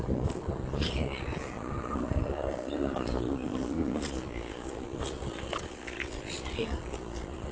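Car traffic in a busy parking lot with a steady low rumble, heard through a phone microphone with wind and handling knocks. Faint, indistinct voices can be heard in the middle.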